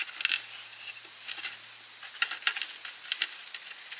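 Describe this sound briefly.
Small, irregular clicks, taps and light rattles of hands handling an LCD monitor panel's sheet-metal frame and fittings while putting it back together.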